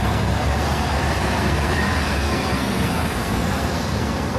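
Steady city street traffic: road vehicles passing with a continuous low engine rumble.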